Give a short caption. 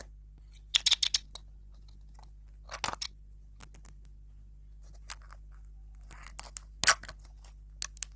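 Thin plastic wrapper crinkling and tearing as it is peeled off a plastic surprise-toy ball, with sharp clicks and taps of the hard plastic shell in between.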